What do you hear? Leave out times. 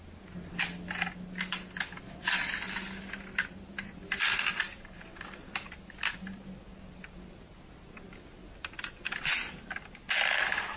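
Die-cast metal toy cars being handled and set down on wooden boards: scattered clicks and clacks, and several short rasping runs as cars are pushed across the wood.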